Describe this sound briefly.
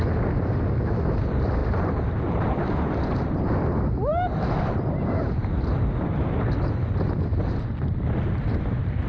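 Loud, steady wind rumble on the microphone of a moving mountain bike, sustained for most of the stretch.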